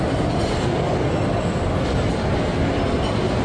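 Steady indoor shopping-mall background noise: a low, even rumble with no distinct events.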